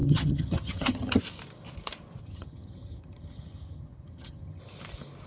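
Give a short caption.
A4 paper rustling and crinkling as it is folded and creased by hand, with knocks on the desk.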